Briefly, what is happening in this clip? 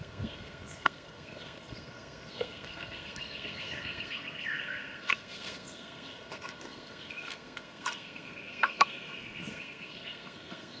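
Forest birdsong.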